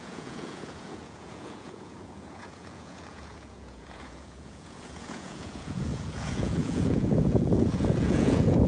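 Wind buffeting the microphone and the rushing scrape of snow sliding underfoot as the filmer rides down the slope. It grows louder and heavier from about five and a half seconds in.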